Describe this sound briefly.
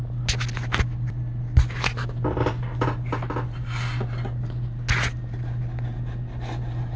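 Hands working on an opened laptop's insides to swap out its hard drive.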